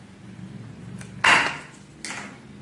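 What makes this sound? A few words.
plastic container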